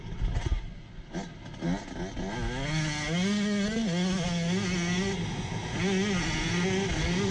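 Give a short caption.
Motocross bike engine heard from on board, revving up and dropping back over and over as the rider opens and closes the throttle through the corners and straights.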